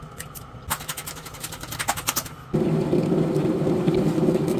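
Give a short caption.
An aluminium foil tray and its foil lid being handled: quick crinkles and clicks.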